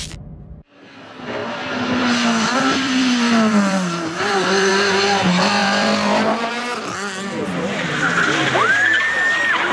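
Rally car engines at high revs, starting about half a second in, the pitch falling and rising with gear changes as the cars take tight tarmac bends. Near the end a high tyre squeal rises sharply and holds for about a second.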